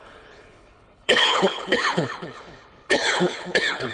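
A man sobbing into a microphone during a prayer: two loud wordless outbursts, the first beginning just over a second in, each about a second long with a wavering pitch that keeps falling away.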